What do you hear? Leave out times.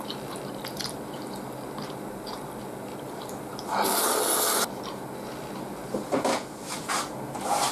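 A person eating ramen.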